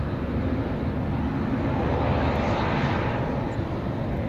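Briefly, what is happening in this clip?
Twin turboprop engines of a Beechcraft King Air 350ER (RCAF CE-145C Vigilance) running as it rolls along the runway after touchdown.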